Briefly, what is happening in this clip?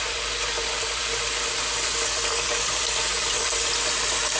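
Kitchen tap running a steady stream of water into a stainless steel pot of dried red kidney beans, filling it.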